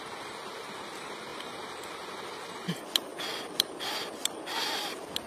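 Shallow stream running over stones, a steady rushing hiss. From about halfway in, several sharp clicks and short scraping noises come on top of it, the clicks being the loudest sounds.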